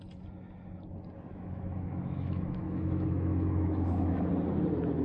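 A motor vehicle passing close by: a steady low engine and road hum that swells over the first few seconds, is loudest around the middle, then eases off.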